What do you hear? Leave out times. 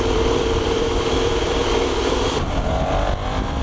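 KTM 1290 Super Adventure S's big V-twin accelerating hard through the gears: after a steady spell.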